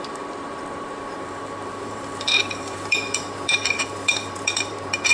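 Steel spoon clinking and scraping against a ceramic plate while whole spices are tipped into a pan, a quick run of sharp, ringing clinks starting about halfway through. Before that, only a faint steady hum.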